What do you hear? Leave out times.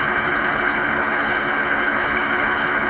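A paramotor's engine and propeller running steadily at cruise power in flight.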